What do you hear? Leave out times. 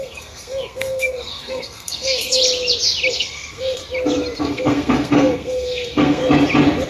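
Small birds chirping in many short, high chirps, coming and going in clusters.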